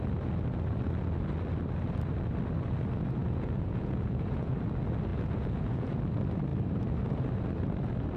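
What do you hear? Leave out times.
Steady wind rush on the microphone of a motorcycle-mounted camera at road speed, over the motorcycle's engine and its tyres on wet tarmac.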